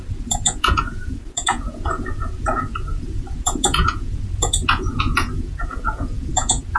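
Computer mouse buttons and keyboard keys clicking faintly at irregular intervals, a dozen or so clicks, over a low steady hum.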